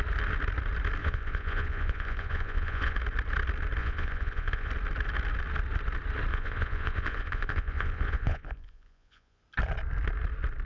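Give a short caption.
Radio-controlled car running at speed, heard from a camera mounted on the car: a steady, loud motor-and-gear whine over the rumble of the tyres on paving stones.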